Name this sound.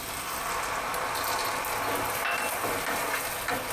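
sizzling pan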